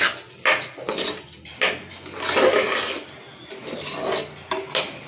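Metal spatula scraping and clinking against the inside of an aluminium pressure cooker as raw washed rice is stirred and turned in oil, the grains rustling with each stroke. Irregular strokes, several a second, with sharp metallic clicks.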